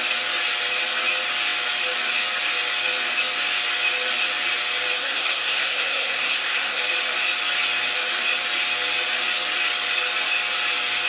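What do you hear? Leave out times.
IRoaster 600 coffee roaster running mid-roast: a steady whirring hum of its fan and rotating drum with beans tumbling inside.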